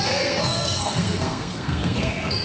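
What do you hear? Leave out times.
A basketball game on a hardwood gym floor: the ball bouncing amid players' voices calling out, in a large hall.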